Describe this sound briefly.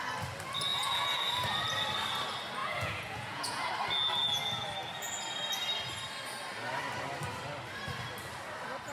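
Busy indoor volleyball hall.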